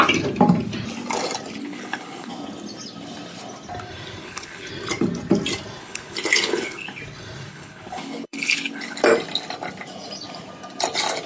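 Thick ground masala paste poured and scraped from a steel container into a pressure cooker full of broth: wet plops, splashes and drips, with a couple of sharp clinks of steel against the cooker.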